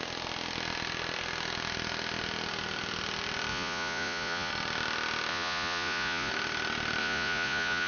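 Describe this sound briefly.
Makita 40V XGT 3/4-inch cordless impact wrench hammering nonstop in reverse against a fastener held on a torque tester, a dense steady rattle of impacts that starts abruptly.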